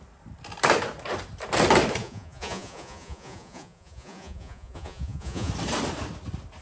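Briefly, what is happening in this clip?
Siding being torn off a wall and handled.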